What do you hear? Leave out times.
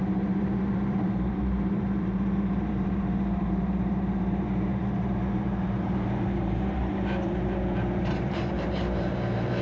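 The 49 hp Tier 4 diesel engine of a 2016 Bobcat S530 skid steer loader running steadily as the machine drives.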